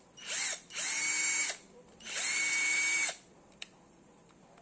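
Bossytoo DLW12V 12-volt cordless drill running free with no bit, in three short trigger pulls. On each pull the motor whine rises quickly to a steady pitch and dies away when the trigger is released; the last run is the longest, about a second. Two small clicks come near the end.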